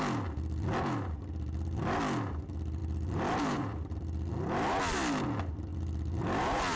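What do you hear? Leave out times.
Aprilia RSV4 1100's V4 engine idling and revved through an SC-Project GP-22 titanium slip-on exhaust.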